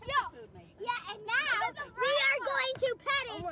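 Children's high-pitched excited voices: a string of short squeals and exclamations without clear words.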